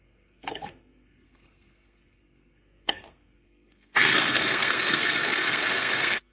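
Electric mini food chopper's motor running for about two seconds as its blade chops red onion, starting and stopping abruptly. Earlier come two brief knocks.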